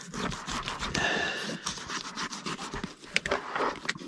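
A filleting knife cutting into a large-mouth nannygai, behind the head and then along the body. The blade makes a rapid run of small clicks and scratches as it goes through the scales and flesh.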